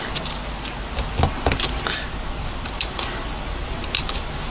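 Small embroidery scissors snipping into the fabric's seam allowance: two faint, sharp clicks a little over a second apart in the second half. Before them come a couple of soft knocks as the scissors are picked up.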